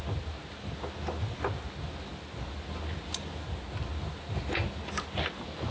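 Scattered light clicks and knocks of hard plastic and metal as an air-suspension control valve unit with its hoses is worked by hand into a motorcycle frame, the sharpest knock about four and a half seconds in, over a steady low hum.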